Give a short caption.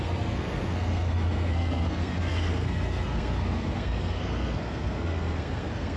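Sea surf rushing steadily, with wind rumbling on the microphone.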